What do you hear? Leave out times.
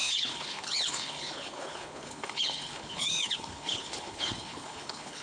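Birds calling: short, arched chirps repeated at irregular intervals over a faint steady outdoor background.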